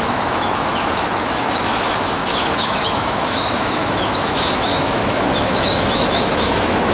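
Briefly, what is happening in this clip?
Short, high bird chirps scattered throughout, over a steady low background rush.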